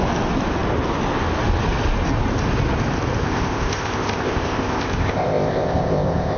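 Wind buffeting the microphone over waves breaking and washing against rocks, a loud, steady rush; the higher hiss thins out about five seconds in.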